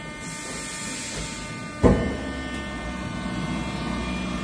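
Haas VF-2SS automatic tool changer indexing in reverse, over the machine's steady electrical hum: a hiss, then a sharp clunk about two seconds in and a steady mechanical running noise after it.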